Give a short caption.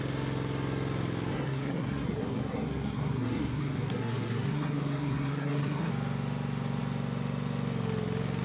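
Ingersoll 7020L garden tractor's engine running steadily as the tractor drives.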